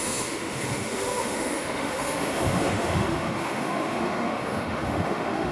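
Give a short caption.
Queensland Rail New Generation Rollingstock electric train passing and drawing away: a steady rumble of wheels on rail with thin, high wheel squeal, fading gradually as the train recedes.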